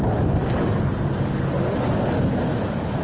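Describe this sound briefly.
Large ship side-launched into a canal: the hull slides off the ways and hits the water with a long, rushing splash and wash of spray.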